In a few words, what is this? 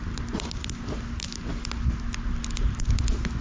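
fire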